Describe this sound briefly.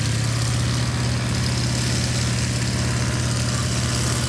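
Aerobatic plane's radial engine idling on the ground as the plane taxis, a steady low drone with an even pitch.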